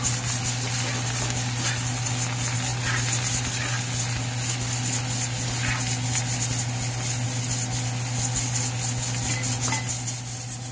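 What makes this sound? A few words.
frying food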